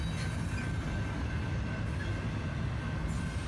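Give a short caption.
Double-stack intermodal well cars rolling past: a steady rumble of steel wheels on rail.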